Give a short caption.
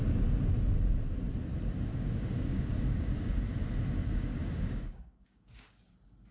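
Steady low road and engine rumble inside the cabin of a Mitsubishi ASX SUV being driven through city streets.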